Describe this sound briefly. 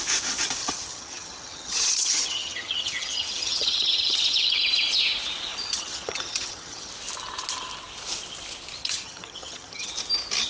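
Irregular sharp knocks of a machete striking and stripping shoots and branches on a pomegranate tree.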